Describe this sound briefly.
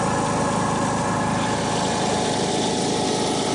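Troy-Bilt Pony riding mower's engine running steadily while the mower is driven.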